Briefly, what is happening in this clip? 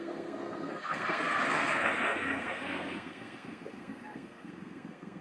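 Road traffic: a car passes close.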